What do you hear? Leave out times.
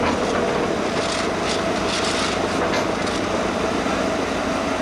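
Plasser & Theurer 08-16 compact tamping machine running steadily.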